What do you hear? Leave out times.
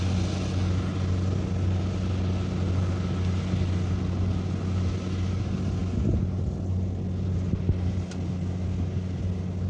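Kubota combine harvester's diesel engine running steadily as it harvests rice, a deep even drone.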